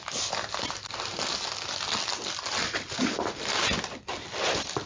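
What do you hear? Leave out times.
Plastic packaging crinkling and rustling on and off as a diamond painting kit is handled and pulled out of its white bubble envelope.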